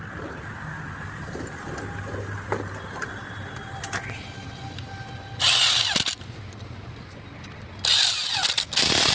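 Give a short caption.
Electric impact wrench hammering on the bolts of a truck differential's crown wheel carrier, in three bursts.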